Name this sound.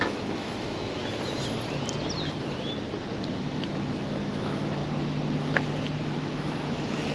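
rope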